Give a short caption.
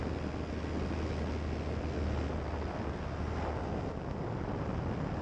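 Paramotor engine and propeller running steadily in flight, with wind rushing over the microphone.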